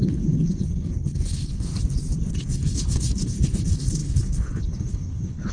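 Outdoor ambience: a steady low rumble and a steady high insect buzz, with a light crackling rustle in the middle as nylon cast-net mesh is handled, and faint bird calls near the end.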